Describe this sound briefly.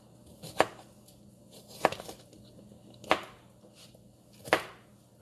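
Knife chopping cucumber on a cutting mat.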